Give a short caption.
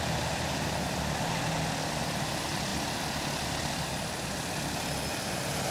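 Steady drone of an engine, with a low hum under a wider noise.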